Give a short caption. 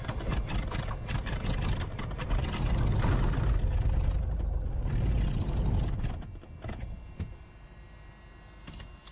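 Cessna 182's six-cylinder piston engine being cranked while hot, sputtering unevenly with rapid irregular firing rather than settling into a steady run.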